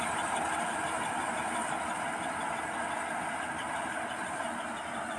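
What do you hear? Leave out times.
Rice combine harvester running steadily as it cuts and threshes standing rice: a continuous engine and machinery noise.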